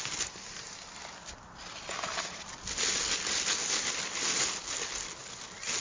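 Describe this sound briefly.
Plastic bag rustling and crinkling in irregular bursts as fish are handled and coated in flour inside it.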